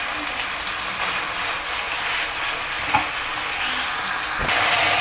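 Chicken breast pieces sizzling in olive oil in a frying pan as they brown, with one light tap a little past the middle as the pieces are turned with chopsticks. About four and a half seconds in, the sizzling suddenly gets louder.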